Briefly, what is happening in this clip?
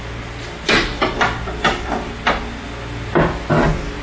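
About a dozen sharp clicks and knocks from handling the raised bonnet and metal bonnet stay of a Toyota AE86 and a cordless drill.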